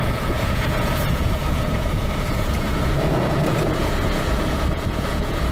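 Steady low road-and-tyre rumble inside the cabin of a Fiat 500e electric car rolling slowly along a street, with a brief swell about three seconds in.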